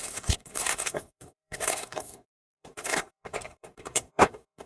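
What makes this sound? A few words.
plastic wrapping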